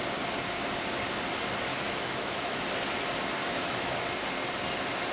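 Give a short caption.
VMC220L CNC vertical machining center at work: the spindle turns a thin tool cutting inside a cast metal housing under flood coolant, a steady hiss with a faint steady whine.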